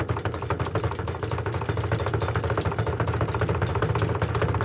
Sound effects > Other mechanisms, engines, machines
revox B77 MKII tape recorder rewind
B77, off, old, recorder, revox, rewind, tape, tape-recorder